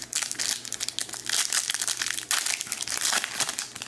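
Foil wrapper of an O-Pee-Chee Platinum hockey card pack being torn open and crinkled by hand, a steady run of crackling and crinkling.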